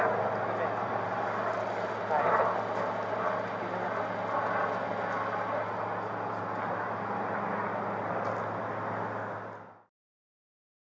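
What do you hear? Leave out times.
Steady low hum of running vehicles under outdoor background noise, with faint, indistinct voices.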